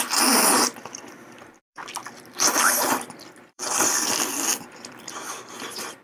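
Slurping malatang noodles from a small bowl held at the lips, close to the microphone, in three long noisy pulls with short breaks between.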